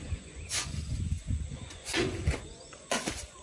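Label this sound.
clicks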